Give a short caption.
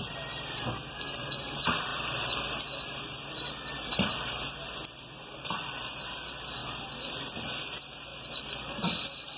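Plantain slices frying in hot oil in a pan: a steady sizzle, with a few sharp clicks now and then.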